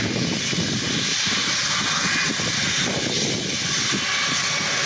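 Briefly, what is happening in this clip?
Airbus A321 turbofan jet engines running at low taxi power: a steady jet whine with thin high tones over a rushing hiss.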